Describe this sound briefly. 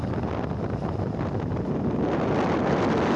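Wind buffeting the microphone of a phone carried along at speed.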